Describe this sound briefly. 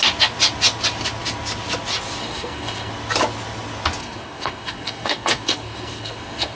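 Distress ink pad being swiped quickly along the edges of cardstock tags.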